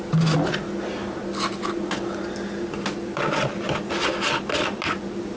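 Scattered light clicks and knocks, about a dozen, over a steady low hum.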